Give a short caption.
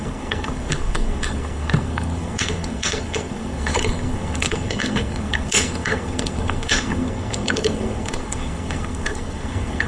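Screwdriver turning the mounting screws of a Singer 15-91 potted motor: light, irregular metal clicks and ticks as the tip turns and resets in the screw slots.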